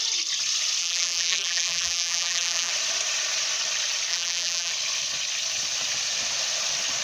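Sweet potato wedges frying in hot oil in an aluminium pot, just added: a loud, steady sizzle.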